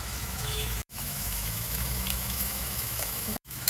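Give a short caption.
Chopped onion sizzling as it fries in hot oil in an enamel pot, while a steel ladle stirs it and clicks and scrapes against the pot.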